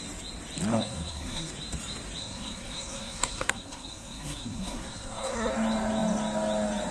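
Cattle mooing: one long, low moo starting about four and a half seconds in and held for over two seconds, with a shorter low call about half a second in.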